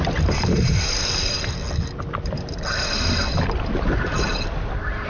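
Spinning reel whirring in spells of a second or two while a hooked mahi-mahi is fought on rod and line, with a couple of low thumps.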